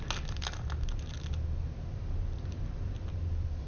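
Sharp clicks and cracks of a quail eggshell being cut open with a clear plastic quail-egg cutter: a quick run in the first second and a half, then a few fainter clicks, over a steady low hum.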